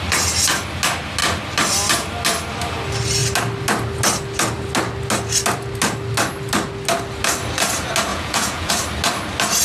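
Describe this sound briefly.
Mechanical power hammer forging a red-hot steel billet in a ring die.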